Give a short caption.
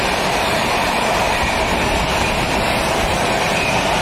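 Indian Railways passenger train with red coaches running past at speed alongside a station platform: a loud, steady rush and rumble of wheels on rails.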